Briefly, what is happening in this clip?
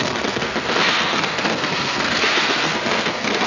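Fireworks exploding in quick succession: a dense, continuous crackling and popping that swells louder several times.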